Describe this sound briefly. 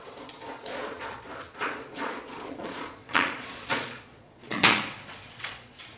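Scissors cutting through a sheet of paper pattern, with the paper rustling and crinkling as it is handled: irregular snips and rustles.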